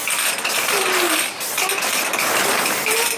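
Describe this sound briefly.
Aerosol spray-paint can hissing against a brick wall in short bursts, with several brief breaks, mixed with light metallic clicks.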